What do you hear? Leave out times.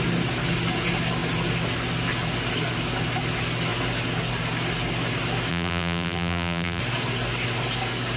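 Steady running water in a fish pond, with a constant low hum underneath.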